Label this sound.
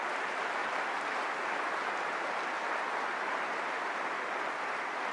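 audience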